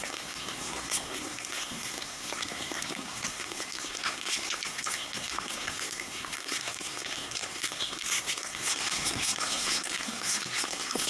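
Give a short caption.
German Pinscher puppy eating soft food from a bowl: irregular smacking and chewing clicks from its mouth.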